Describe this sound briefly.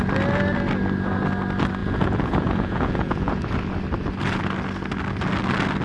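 Motorcycle engine running at a steady cruising speed, a constant low hum, with wind rushing over the microphone as it rides along a highway.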